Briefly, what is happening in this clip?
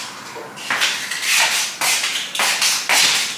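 Kitchen handling noises at a counter: irregular rustling and scraping.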